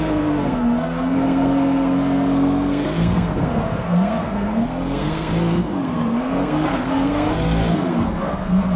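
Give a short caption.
Drift car's engine heard from inside the cabin, revving up and dropping back over and over as it is driven hard through corners, with short bursts of tyre squeal several times.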